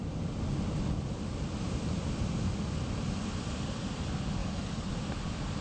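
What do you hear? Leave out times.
Thunderstorm: a long, continuous rumble of thunder with rain hissing over it.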